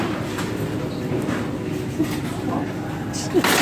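A loaded shopping cart being jostled: a knock at the start, then a short, loud rattle of the cart and its packaged groceries about three and a half seconds in.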